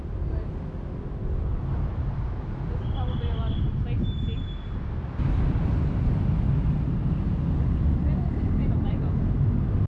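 Steady road traffic noise from a busy roundabout, with wind on the microphone. It gets louder about halfway through, and a brief high thin tone sounds twice in the middle.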